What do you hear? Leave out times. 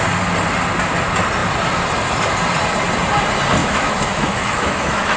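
Passenger train coaches rolling past close by: a steady rumble of wheels on the rails with a few sharp clacks.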